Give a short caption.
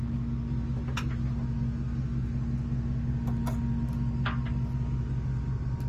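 A steady low mechanical hum.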